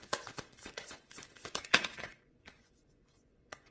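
A deck of tarot cards shuffled by hand: a quick run of soft card clicks and rustles, with one sharper snap about two seconds in, stopping shortly after.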